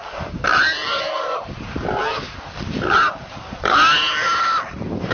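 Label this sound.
wild boar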